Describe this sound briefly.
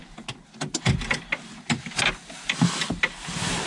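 A 1986 Volvo 245's carbureted B23A four-cylinder runs just after a cold start.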